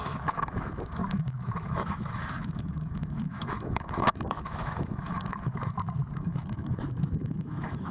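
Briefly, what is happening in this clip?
Underwater noise picked up by a diver's camera: a steady low rumble of water with scattered clicks and scrapes.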